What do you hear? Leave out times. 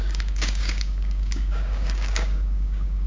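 Clear plastic parts bag crinkling as it is handled, in several short bouts, over a steady low hum.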